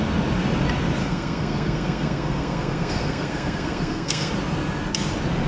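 Steady roar of a gas-fired glory hole, the glassblower's reheating furnace. Two brief high ticks come about four and five seconds in.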